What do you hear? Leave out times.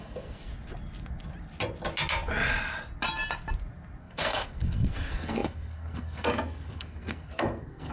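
Metal-cutting circular saw cutting through a steel truck frame rail.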